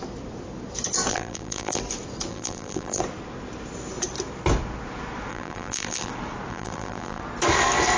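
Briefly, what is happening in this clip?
Scattered clicks and knocks of utensils being handled.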